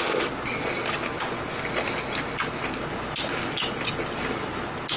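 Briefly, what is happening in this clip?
Close-miked eating sounds: a slurp of glass noodles.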